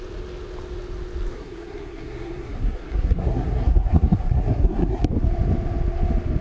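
Wind buffeting the microphone in a strong headwind while riding a VSETT 8 electric scooter uphill, over a steady whine from its 600 W hub motor. The wind rumble gets much louder about three seconds in.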